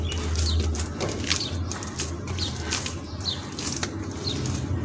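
Hands kneading soft dough in a steel bowl, faint squishing and patting, while a small bird chirps in the background with short falling chirps about once a second.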